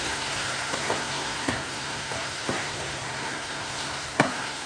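Chopped vegetables sizzling in oil in a metal kadhai as they are stirred, with a steady hiss and several short scraping clicks against the pan.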